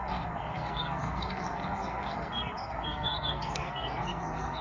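Distant wild birds calling: many short, high chirps and slurred notes, overlapping and scattered, over a steady outdoor hiss, with one sharp tick between three and four seconds in.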